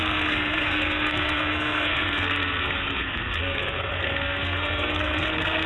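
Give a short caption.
Motorcycle engine running hard at track speed under a loud, steady rush of wind noise over the microphone. The engine note climbs slowly and several times dips sharply and picks up again as the rider works the throttle and gears.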